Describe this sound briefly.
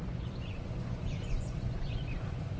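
Songbirds chirping in short, quick notes, several in a row, over a steady low rumble.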